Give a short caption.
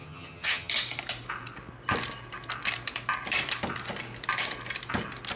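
Hard plastic parts of a Hello Carbot transforming robot toy clicking and snapping as they are folded by hand from robot into car form.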